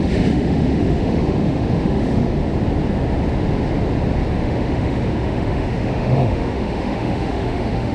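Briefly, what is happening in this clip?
Ocean surf washing onto the beach in a steady rush, with a few louder hissing wave breaks, and wind rumbling on the microphone.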